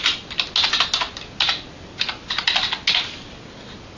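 Typing on a computer keyboard: a quick, irregular run of keystrokes that stops a little before the end.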